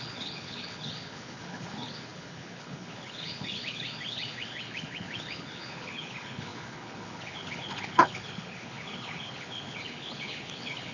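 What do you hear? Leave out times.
Wild birds chirping and trilling in short, quickly repeated phrases in the background.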